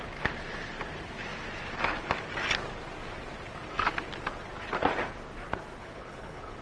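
Steady hiss of an old film soundtrack, broken by a few sharp clicks and several short scuffing noises around the middle.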